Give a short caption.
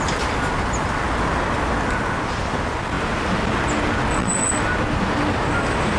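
Steam-hauled freight train pulling away on the rails, its wagons and GWR brake van rolling off in a steady low rumble.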